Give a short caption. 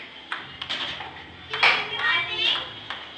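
Table-tennis ball clicking off paddles and the table several times in quick, uneven succession during a rally.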